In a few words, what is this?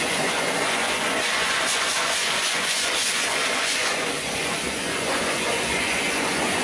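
blow dryer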